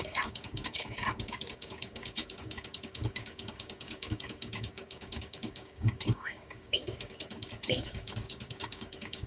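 Rapid, evenly spaced light clicking, about ten clicks a second, in two runs with a short pause between them, stopping shortly before the end.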